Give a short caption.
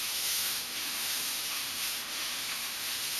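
Adidas nylon track pants rustling as hands rub and stroke the fabric.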